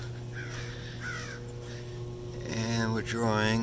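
A plug-and-play hot tub's jet pump running on low, a steady electric-motor hum. About three seconds in, two short drawn-out calls sound over it.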